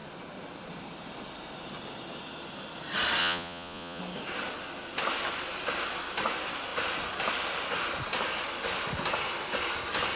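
Harz narrow-gauge steam tank locomotive at a station: a short loud burst of steam hiss about two and a half seconds in, then a steady rhythmic series of beats roughly twice a second as it stands at the platform.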